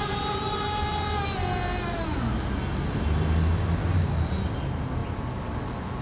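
Radio-controlled model speed boat's motor whining at high speed, the whine gliding down in pitch about one to two seconds in and then fading. A low rumble follows near the middle.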